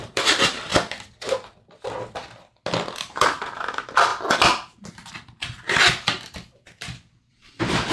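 Plastic wrapping being crinkled and crushed by hand, in irregular bursts with short pauses; the loudest crackles come about halfway through.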